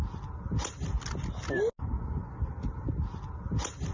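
Driver striking a golf ball off the tee: a sharp crack a little under a second in and again near the end as the short clip loops, with a brief shout between the two strikes over outdoor background noise.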